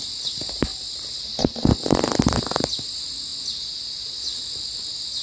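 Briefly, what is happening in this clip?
A steady, high chorus of insects, with bouts of rustling and crackling as weeds are pulled by hand from among young corn plants.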